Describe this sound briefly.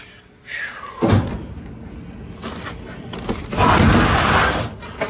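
Cordless drill running in several short bursts, backing screws out of a dryer's sheet-metal top panel. Knocks and clatter of the panel being handled come in between.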